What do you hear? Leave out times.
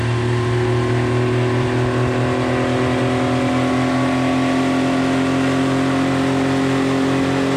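Outboard motor on a small inflatable speedboat running at a steady speed, its note holding even.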